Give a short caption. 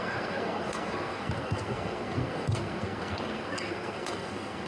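Badminton rally.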